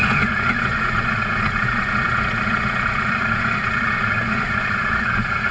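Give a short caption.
Off-road vehicle's engine running while driving.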